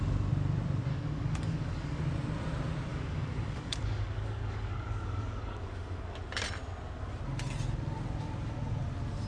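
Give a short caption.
Steady low rumble of background noise, with a few sharp metallic clicks and scrapes as a metal spoon and a flat spatula work against the pancake pans and bowl.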